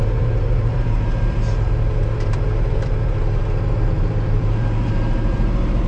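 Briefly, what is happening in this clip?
Valtra N91 tractor's four-cylinder diesel engine running steadily under ploughing load, heard from inside the cab. Its note shifts a few times, with a few faint ticks and rattles over it.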